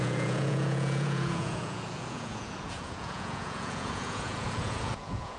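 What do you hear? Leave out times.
Scania V8 truck engine pulling away under load.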